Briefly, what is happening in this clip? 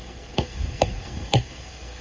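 Apple Pencil tip tapping and stroking on an iPad's glass screen.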